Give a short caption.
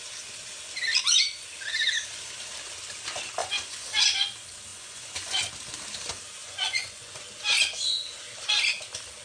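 Rainbow lorikeet bathing under a running tap: short bursts of wing-flapping and splashing in the water, over the steady rush of the tap.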